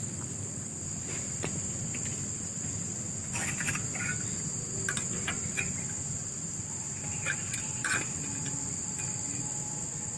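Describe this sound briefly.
A steady, high-pitched chorus of insects trills throughout. Over it come a few sharp snaps or knocks from handling wood at a small campfire.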